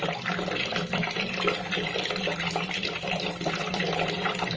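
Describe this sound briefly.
A steady stream of water pouring and splashing into a full basin of water, running on without a break.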